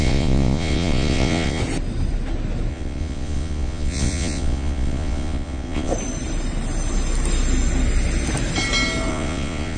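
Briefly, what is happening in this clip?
Freight train of container flat wagons rolling past, its steel wheels clattering and squealing on the rails.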